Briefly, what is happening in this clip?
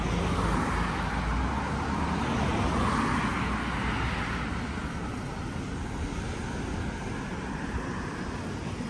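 Road traffic.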